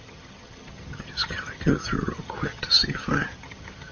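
A man muttering under his breath, too low for the words to be made out, from about a second in until near the end.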